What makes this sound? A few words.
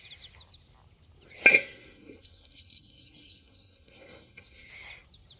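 kettlebell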